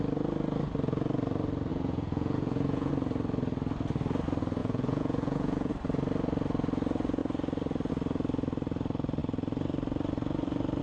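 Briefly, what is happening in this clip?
Dirt bike engine running at fairly steady revs while being ridden along a rough, muddy trail.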